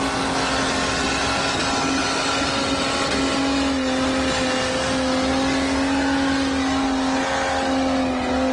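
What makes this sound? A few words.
dump truck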